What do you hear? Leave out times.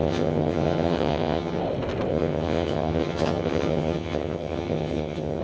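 Downhill mountain bike tyres rolling and crunching over loose slate and stone, with the bike rattling.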